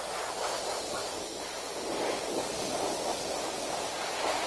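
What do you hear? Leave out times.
Compressed air hissing from a blow-gun nozzle over a Canada goose's feathers, blowing them into place and working the skin into position on the mount.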